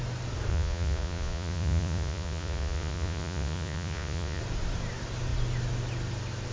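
Steady, even hiss with a low hum underneath. A few faint, short, falling bird calls sound in the middle and later part.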